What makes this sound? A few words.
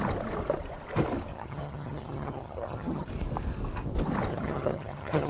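water lapping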